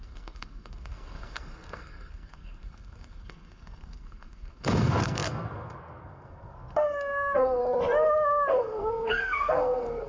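A loud shotgun shot about four and a half seconds in, ringing out after the crack, fired at a rabbit the hounds are running. About two seconds later beagles start baying and howling in long drawn-out cries, pack hounds giving tongue on the rabbit's trail.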